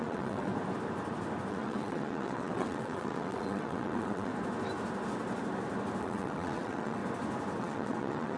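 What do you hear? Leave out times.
Steady road and engine noise heard inside the rear of a moving van, with a few light clicks or rattles.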